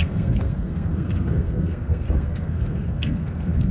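Wind buffeting the microphone in a steady low rumble, with scattered faint crackles over it.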